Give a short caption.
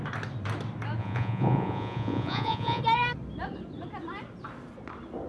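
Indistinct talk from people close by.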